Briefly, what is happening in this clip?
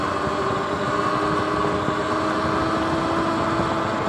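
Sur-Ron X electric dirt bike's motor and drive whining steadily while cruising, over road and wind noise.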